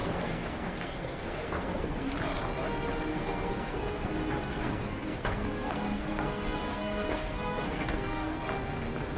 Wroclaw, train station, underpass
recording from an underpass at the main train station in Wroclaw. tourists, stallholders, buskers